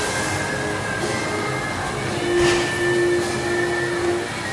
saarbrücken's soho. recorded after midnight, oct 18th, 2008.